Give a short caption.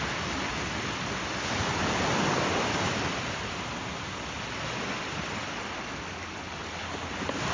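Small sea waves breaking and washing up a sandy beach.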